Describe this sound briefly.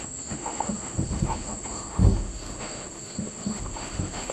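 Dogs licking peanut butter off suction-cup lick mats stuck to a glass door: irregular wet licking and tongue clicks, with a couple of louder thumps. Behind them, insects chirp steadily with a high, evenly pulsing call.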